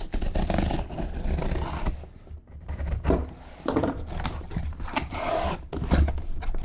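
Packing tape on a cardboard case being slit with a utility knife and torn open, then the cardboard flaps scraping and rustling as they are pulled apart. There is one sharp knock just before three seconds in.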